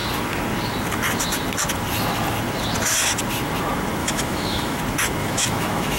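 Felt-tip marker writing on paper: faint, short scratchy strokes with small clicks between them, one longer stroke about two and a half seconds in.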